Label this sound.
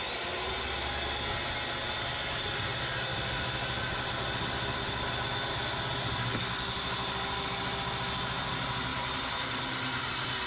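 circular saw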